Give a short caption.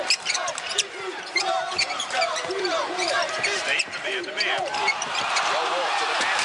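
Arena sound of a live basketball game: the ball bouncing on the hardwood court with short sharp strikes amid crowd noise.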